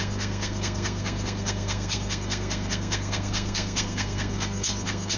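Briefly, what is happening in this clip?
A hand tool tapping and scraping on a motherboard around a freshly heated surface-mount chip.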